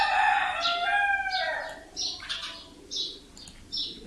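Birds calling: one loud, drawn-out call with several stacked tones lasting about a second and a half at the start, then repeated short, high chirps.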